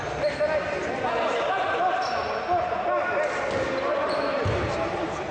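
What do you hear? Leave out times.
A basketball bouncing on a hardwood court in a large hall, mixed with players' voices calling out and short high squeaks scattered through the play.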